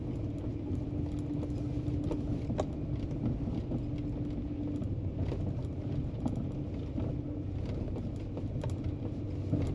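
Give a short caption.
A vehicle engine running steadily as it drives slowly along a rough, muddy dirt road, with a few sharp knocks and rattles from the bumps.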